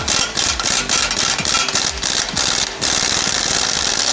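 Pneumatic impact wrench loosening a 5/8 bolt on a Jeep steering box mount. It hammers in rapid stuttering bursts for about three seconds, then runs steadily, and winds down in pitch near the end as the trigger is released.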